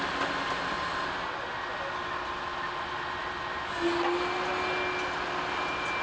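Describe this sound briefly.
Steady outdoor street noise with a heavy vehicle's engine running, broken by abrupt cuts between shots.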